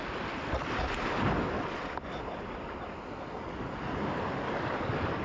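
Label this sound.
ocean waves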